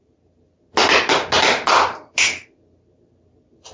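About five sharp hand claps in quick succession, starting about a second in and ending before the three-second mark.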